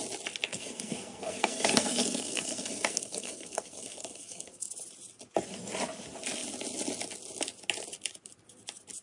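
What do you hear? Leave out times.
Fingers pressing and raking through a heap of crushed, powdery gym chalk, giving a soft crunchy crackle.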